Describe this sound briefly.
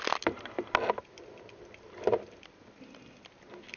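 Underwater recording through a camera housing.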